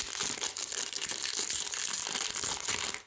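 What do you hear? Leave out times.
Foil sticker packet being crinkled and torn open by hand: a dense, continuous crackle of metallic wrapper with short rips.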